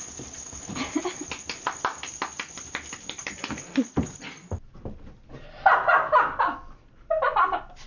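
Metal coins on a belly-dance hip scarf jingling as it is shaken: a high, rapid jangle for about five seconds that stops suddenly. Then two loud, short cries, the second briefer.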